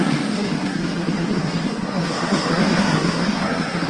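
Rough sea surf breaking and washing up a sandy beach, a steady rush, with some wind on the microphone.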